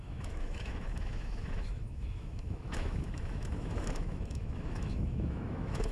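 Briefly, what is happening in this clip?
Wind buffeting the rider's action-camera microphone on a fast mountain-bike descent, with knobby tyres running over dirt and roots and the bike rattling and clacking over bumps.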